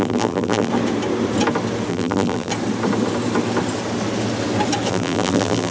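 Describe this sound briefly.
Small electrically powered monorail car running along its track: a steady electric hum and rumble of the running gear, with scattered clicks and knocks.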